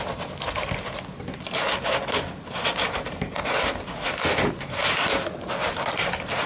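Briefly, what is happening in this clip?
Folded cardstock wheels of an origami combination lock rubbing and clicking as they are turned by hand.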